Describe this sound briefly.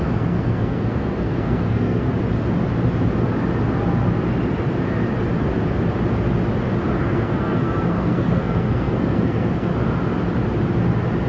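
Steady low droning hum in an underground train station, with low tones held throughout as a commuter train pulls away in the distance.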